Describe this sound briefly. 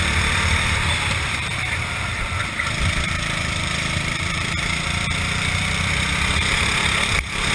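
Racing kart engine heard from the kart's onboard camera.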